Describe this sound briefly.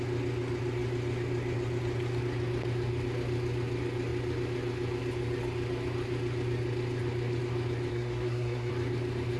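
A steady low mechanical hum.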